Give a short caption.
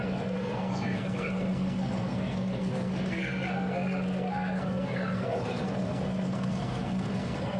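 A loud, steady machine drone holding one pitch, with a track public-address announcer's voice echoing over it.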